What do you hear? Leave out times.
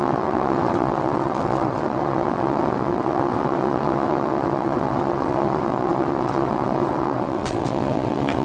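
Steady cabin noise inside a Boeing 737 MAX 8 on approach, heard from a window seat beside the wing: the rush of airflow and the CFM LEAP-1B engines.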